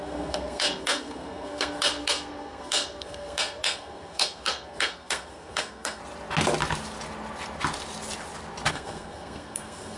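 A run of sharp metallic clicks, about two or three a second, from a hand tool working on the screws of a model aircraft engine and the aluminium engine being handled; near the middle a short clatter, then a few scattered knocks.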